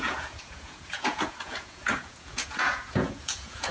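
Dog nosing at a plastic padded mailer on a rug: about five short taps and crinkles, the loudest a small thump about three seconds in.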